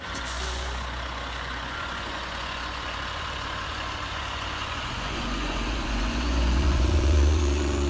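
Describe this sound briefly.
Heavy utility service trucks and a crane truck running and pulling away.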